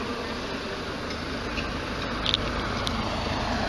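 Street noise: a steady rush of traffic, with a couple of small clicks just past the middle and a vehicle drawing closer near the end.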